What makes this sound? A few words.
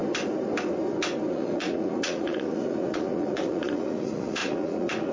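hammer on anvil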